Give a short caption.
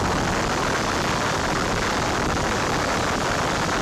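Cessna 172 in flight heard from inside the cabin: the piston engine and propeller drone loud and steady, mixed with the rush of air past the airframe.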